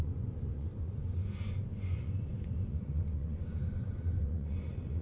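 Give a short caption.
Car cabin road noise while driving slowly: a steady low rumble of engine and tyres heard from inside the car, with a few faint clicks now and then.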